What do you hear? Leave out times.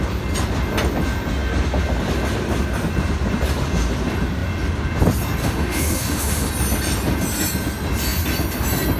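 Freight cars of a passing manifest train rolling by at a grade crossing: a steady loud rumble and clatter of wheels on the rails, with a steady high ringing tone from the crossing's warning bell.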